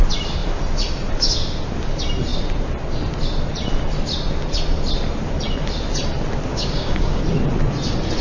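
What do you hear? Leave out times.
Small birds chirping over and over.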